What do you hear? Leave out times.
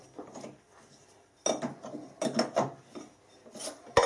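Scattered metallic clinks, knocks and clatter of tools being handled: a C-spanner loosening the nut of a lathe's ER collet chuck, and the collet and slot drill being taken out.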